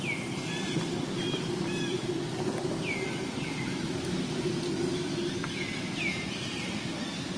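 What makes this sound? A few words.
bird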